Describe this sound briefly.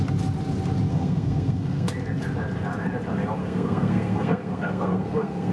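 Boeing 777-300ER's GE90 engines heard from inside the cabin during takeoff and climb: a loud, steady low rumble with a steady whine over it.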